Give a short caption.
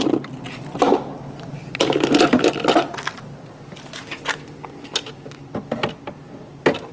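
Irregular hard plastic clacks and knocks as small toy plastic bins are gripped and lifted with a reacher-grabber and bumped against a larger plastic bin.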